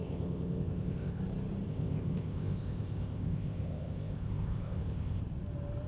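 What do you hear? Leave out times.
Road traffic close ahead of a moving bicycle: motorcycle, car and jeepney engines running in slow traffic under a steady low rumble.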